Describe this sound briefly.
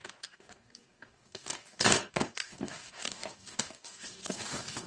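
A yellow padded postal mailer being handled, crinkled and torn open.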